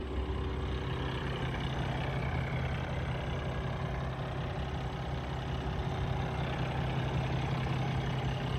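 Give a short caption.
2016 Freightliner semi truck's diesel engine idling steadily.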